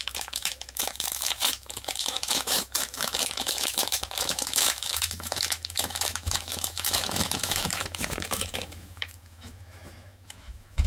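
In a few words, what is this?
card pack wrapper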